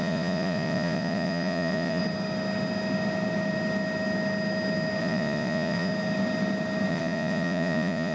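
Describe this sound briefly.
Steady drone of a small aircraft's engine and rotor or propeller heard from inside the cabin in level flight, with a deep hum and several high steady whines running unchanged.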